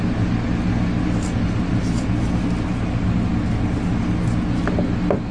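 Steady low mechanical hum, with a single sharp knock about four and a half seconds in.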